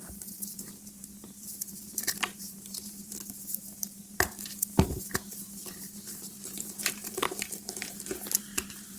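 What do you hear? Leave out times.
Hands crushing and squeezing dry gym chalk balls: irregular gritty crunching and crumbling.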